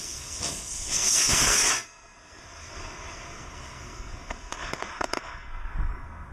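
Model rocket motors ignited together: a high hiss that builds to a loud rush as the rockets lift off, then cuts off abruptly. A few seconds later comes a quick run of five or six sharp pops.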